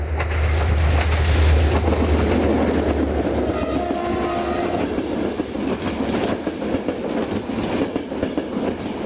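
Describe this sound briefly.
Diesel locomotive hauling a passenger train past at close range: the engine drones.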